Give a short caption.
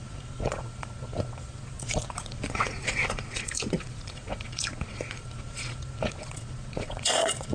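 Close-miked mouth sounds of chewing and swallowing: scattered small wet clicks.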